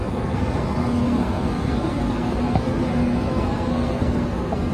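Train-station ambience: a steady low rumble, with a low hum that keeps breaking off and coming back.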